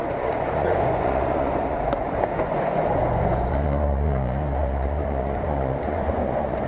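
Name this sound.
off-road vehicle engine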